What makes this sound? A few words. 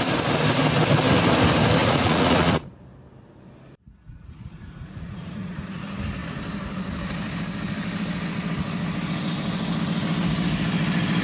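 motorcycle engine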